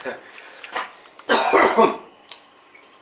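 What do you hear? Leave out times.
A man coughing and breathing hard.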